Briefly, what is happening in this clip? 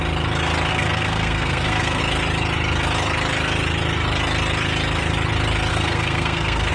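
Outrigger bangka boat's engine running steadily while the boat is under way, an even drone with no change in pace.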